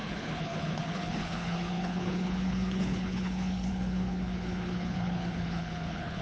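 Fire engine running steadily with its pump supplying water to a hoseline: a continuous low engine hum, slightly stronger through the middle.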